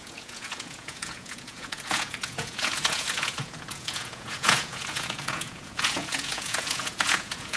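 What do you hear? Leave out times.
Plastic shipping mailer and packing wrap crinkling and rustling as hands handle and open it, with irregular sharp crackles throughout.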